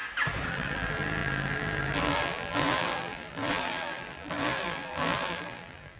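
Honda CRF1100L Africa Twin's parallel-twin engine cranking on the electric starter and catching about half a second in. It then runs with its throttle blipped five times, each rev dropping back toward idle.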